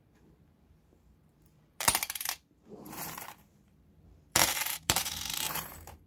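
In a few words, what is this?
charms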